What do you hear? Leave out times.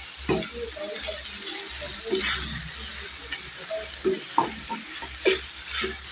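Minced meat and diced potatoes frying in a stainless steel pan with a steady sizzle, while a wooden spoon stirs the mixture, scraping and knocking irregularly against the pan.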